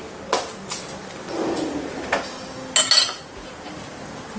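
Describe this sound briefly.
Clinks and knocks of a ceramic plate being handled on a table.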